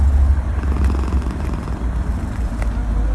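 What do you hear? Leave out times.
Domestic cat purring softly and continuously, a steady low rumble.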